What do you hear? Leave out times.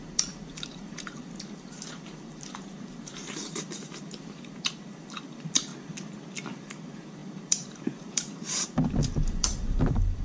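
Close-miked eating of seafood boil shellfish by hand: chewing and wet mouth sounds, with irregular sharp clicks and smacks as the sauce-covered pieces are bitten and sucked.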